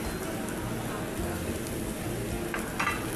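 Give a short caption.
Meat sizzling steadily on a Korean barbecue tabletop grill.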